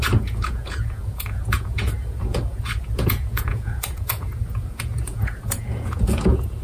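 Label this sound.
baby squirrel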